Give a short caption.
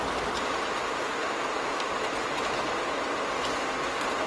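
Steady road and tyre noise heard inside a moving car's cabin, with a few light knocks from the road surface.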